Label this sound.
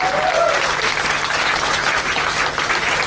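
crowd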